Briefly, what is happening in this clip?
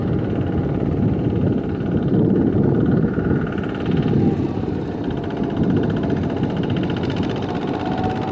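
Kubota ZT140 single-cylinder diesel engine of a two-wheel walking tractor running with a knocking beat, working under load as it hauls a trailer of rice sacks through deep mud.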